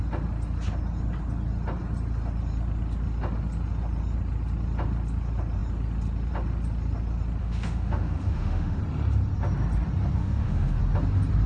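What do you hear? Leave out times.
City bus diesel engine idling steadily, heard from inside the cabin.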